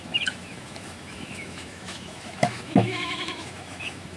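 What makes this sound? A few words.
goat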